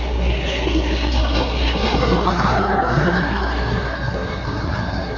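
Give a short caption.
Heavy engine of tree-service equipment running with a steady deep hum.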